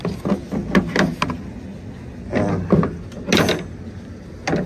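Replacement tailgate step cap trim piece being handled: a series of short knocks and rattles in several separate clusters.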